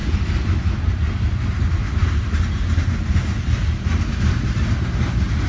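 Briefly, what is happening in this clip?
Freight train of open-top cars rolling past: a steady rumble of steel wheels on rail with a clickety-clack over the rail joints.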